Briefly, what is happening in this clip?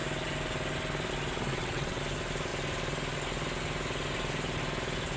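Small wooden fishing boat's engine running steadily while the boat is under way, with the rush of water and wind past the hull.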